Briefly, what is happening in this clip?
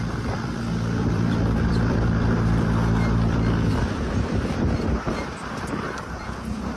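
Desert buggy engine running under way over sand, with wind and tyre noise.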